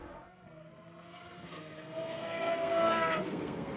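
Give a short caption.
Aston Martin 6.0-litre V12 of a Lola-Aston Martin B09/60 LMP1 racing car accelerating hard.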